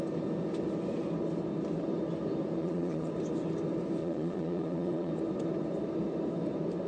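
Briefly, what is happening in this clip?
Airliner jet engines heard inside the cabin: a steady hum with engine tones while the aircraft holds on the runway.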